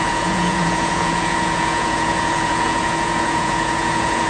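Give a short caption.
WEN 4x36-inch belt and disc sander running with a steady whine while a wooden knife-handle scale is ground against the belt.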